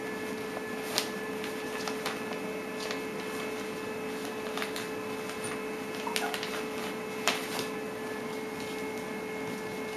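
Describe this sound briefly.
Scattered light clicks and taps from a five-week-old puppy's claws on a tile floor and against a plastic-wrapped bale of wood shavings, over a steady electrical hum.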